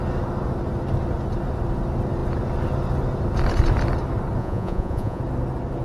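Motorhome engine and tyre noise heard inside the cab while driving at steady speed, a continuous low hum. A brief louder rush of noise swells a little past halfway.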